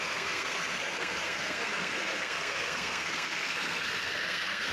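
Shallow stream water rushing steadily over rocks and a small concrete weir cascade.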